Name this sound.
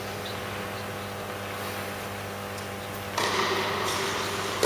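tennis ball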